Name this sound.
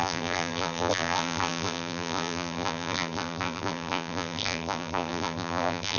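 chewing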